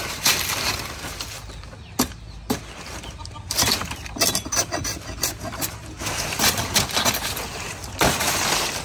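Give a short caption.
Billhook blade slashing through palm fronds, with leaves rustling and irregular cuts.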